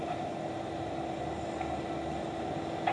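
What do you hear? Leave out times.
A steady hum with one constant tone running through it, broken by a few sharp clicks.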